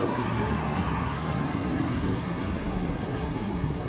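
Steady outdoor rushing noise, with wind buffeting the microphone.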